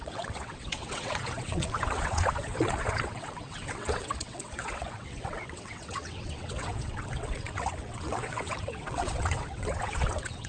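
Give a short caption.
Small waves lapping and trickling against a rocky lakeshore, faint and continuous.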